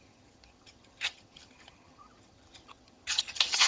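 Aluminium-foil spouted pouch crinkling and rustling as it is handled: a brief crinkle about a second in, then a louder run of crinkling near the end.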